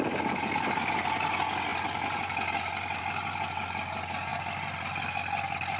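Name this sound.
car engine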